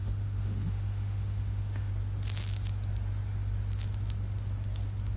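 A steady low electrical hum, with a few faint sharp computer-mouse clicks about halfway through and again a little later.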